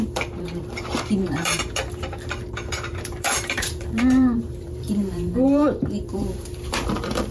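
Tableware and utensils clinking against dishes and a metal pot as people eat, a handful of sharp clicks spread through, with short murmured voice sounds between them.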